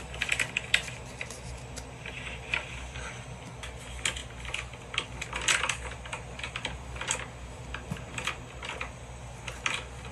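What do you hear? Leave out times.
Paper stickers handled for journal decorating: peeled, picked up and set down with tweezers, and rubbed flat by hand on a paper page, giving an irregular run of small crinkles, clicks and rustles.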